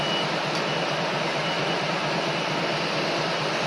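Machinery running steadily: an even mechanical rush with a faint thin high whine that comes and goes.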